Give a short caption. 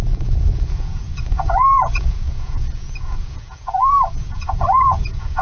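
Little owl calling: four short calls that rise and fall in pitch, the last three close together, over a steady low rumble of strong wind.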